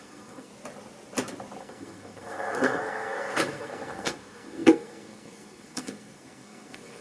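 Model railway locomotive's small electric motor whirring briefly as it runs a short way, with several sharp clicks of the model and track being handled; the loudest click comes about five seconds in.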